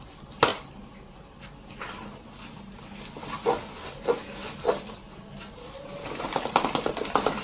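Small cardboard barongan mask being handled and worked in front of the face: a sharp click, a few short knocks, then a quicker run of clatter near the end.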